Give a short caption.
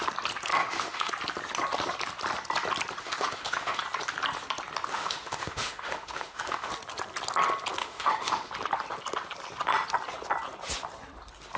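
Puppies eating from ceramic bowls: rapid wet lapping and chewing, with small clinks against the bowls.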